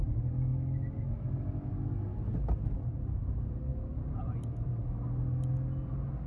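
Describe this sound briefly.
Cabin noise inside a VW Vento 1.0 TSI on the move: the turbocharged three-cylinder engine's steady low drone under road and tyre noise, holding a fairly constant speed.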